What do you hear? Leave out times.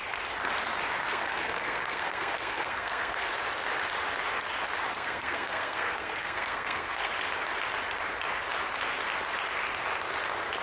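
Audience applauding.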